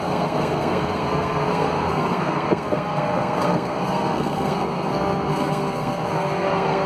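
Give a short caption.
Scania K280 city bus with its DC09 five-cylinder diesel and ZF Ecolife automatic gearbox, heard from inside the passenger cabin while driving: steady engine and road noise with a held whine that fades and returns at a slightly different pitch a few times.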